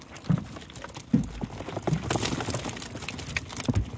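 Irregular knocks, thumps and rattles from handling a wire catfish net and its catch in a boat, with a few low thumps spread through.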